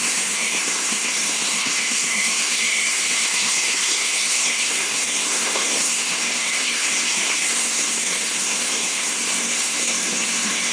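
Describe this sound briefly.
24-inch vertical band saw ripping a wooden beam lengthwise: a loud, steady, bright hiss of the blade cutting through the timber.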